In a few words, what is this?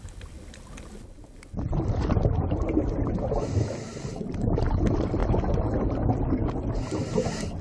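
scuba bubbles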